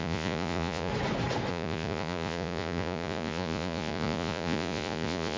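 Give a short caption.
Steam locomotive running along the track: a steady heavy rush of running noise with rapid, irregular clicks and knocks from the wheels and running gear.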